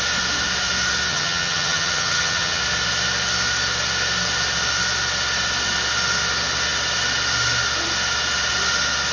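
Steady background hum and hiss with a few faint steady tones, even and unchanging throughout: room noise, with no speech.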